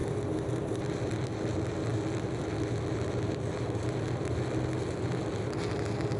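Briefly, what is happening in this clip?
Stick (SMAW) welding arc crackling and sizzling steadily while a cap bead is run on a beveled plate joint, over a steady low hum.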